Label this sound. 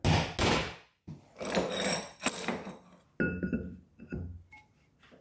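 blowtorch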